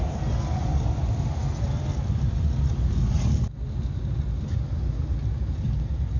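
1994 Suzuki Carry 1.0 van on the move, heard from inside the cabin: a steady low engine and road rumble, broken by a sudden short dip about three and a half seconds in.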